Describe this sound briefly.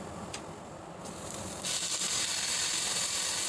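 Chopped bitter gourd and onion sizzling steadily in a covered stainless steel pan.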